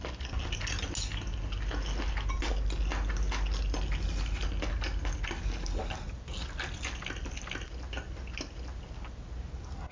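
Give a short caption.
Close-up eating sounds: metal chopsticks clicking against dishes while japchae glass noodles are slurped and chewed, with several louder slurps.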